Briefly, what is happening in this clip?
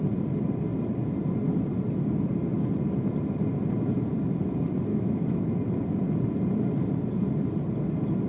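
Steady cabin noise of a Boeing 747-8 airliner on final approach with flaps extended: engine and airflow noise heard from a window seat over the wing, even in level, with a faint high steady tone running through it.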